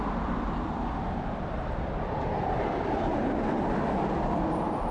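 Road traffic: a car towing a touring caravan passes close by, its tyre and engine noise swelling about three to four seconds in and then easing.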